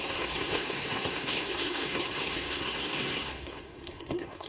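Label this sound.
water tap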